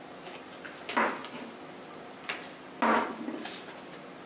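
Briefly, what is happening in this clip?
Scattered light clicks and knocks of a glue stick and cardboard pieces being handled on a tabletop while two paper parts are glued together.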